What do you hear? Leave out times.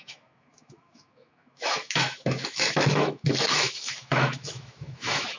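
Hands handling a hockey card box and its foil packs on a glass counter: an irregular run of knocks, clatters and wrapper crinkling as the box is opened and packs are taken out.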